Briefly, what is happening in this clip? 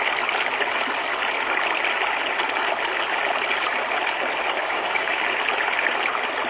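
Shallow stream of water flowing and splashing over rocks in a small cascade, a steady, unbroken sound.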